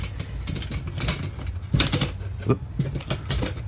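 Irregular light clicks and taps of small objects being handled, with a sharper knock about two seconds in.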